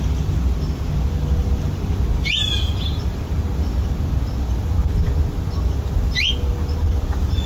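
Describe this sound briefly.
Wild birds calling.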